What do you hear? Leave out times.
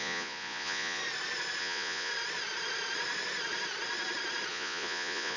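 Handheld electric drill driving a hole saw on a homemade arbor, cutting through aluminum diamond plate: a steady motor whine with a wavering high whine from the teeth biting the metal.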